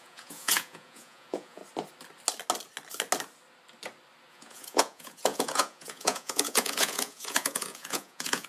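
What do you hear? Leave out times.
Hard plastic sport-stacking cups (Speed Stacks Pro Series 2) clicking and clacking as they are stacked up and down at speed.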